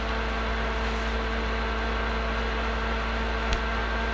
a, Cl., Medellín, Antioquia, Colombia - Ambiente Ducto de Ventilación
Información Geoespacial
(latitud: 6.234335, longitud: -75.584978)
Ventilación Edificio Ocarinas
Descripción
Sonido Tónico: Ducto Ventilando
Señal Sonora: Cambios de Frecuencia en la Ventilación
Micrófono dinámico (celular)
Altura: 2,25 m
Duración: 3:02
Luis Miguel Henao
Daniel Zuluaga
Valle de Aburrá, Antioquia, Colombia, October 2021